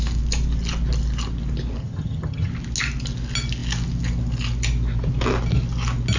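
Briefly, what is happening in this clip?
Close-miked chewing and biting on crispy fried chicken: irregular crackles and clicks from the breaded coating and the mouth, bunched in short flurries with pauses between, over a steady low hum.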